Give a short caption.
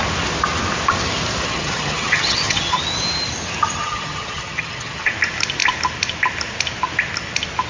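Steady rain falling.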